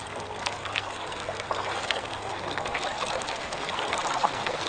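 Flowing mountain trout stream, its current rippling over a shallow riffle in a steady rushing hiss.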